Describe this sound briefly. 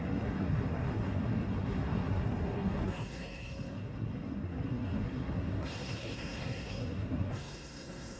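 A long double-stack intermodal freight train rolls past with a steady heavy rumble of wheels on rail.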